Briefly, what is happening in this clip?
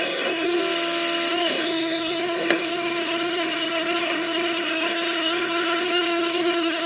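Abrasive blasting in a sandblast cabinet: a steady hiss from the blast gun stripping a cast iron part, over a constant hum.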